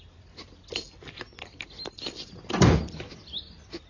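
Scattered soft clicks and knocks, with one louder thump about three seconds in and faint bird chirps behind.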